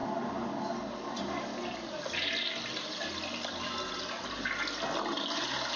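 A toilet flushing: a steady rush of water, surging louder twice as the bowl empties and refills.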